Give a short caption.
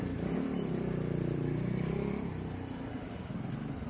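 A motor vehicle engine running nearby on the street.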